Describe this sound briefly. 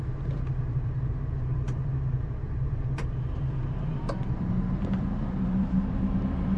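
Campervan engine idling steadily, with a few sharp clicks.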